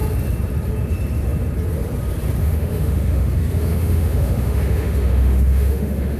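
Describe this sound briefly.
Loaded freight cars of a trash train, containers on flatcars and steel gondolas, rolling over a steel girder railroad bridge: a steady low rumble of wheels on rail.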